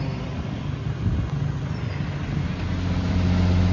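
A motor engine running steadily, its hum growing louder near the end.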